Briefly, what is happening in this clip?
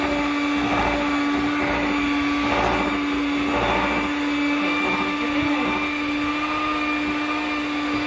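White electric hand mixer running at a steady speed, its beaters turning in brownie batter in a glass bowl, giving an even motor hum.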